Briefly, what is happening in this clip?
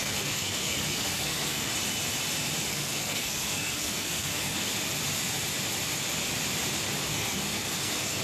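Industrial dust extraction plant running: a steady, loud rush of air from the extraction fan, driven by its inverter at 42 Hz, with a low hum beneath.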